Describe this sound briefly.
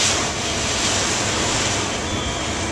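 Heavy hurricane rain and wind on a moving car, heard from inside the cabin: a steady rush of rain on the windshield and roof over the car's road noise.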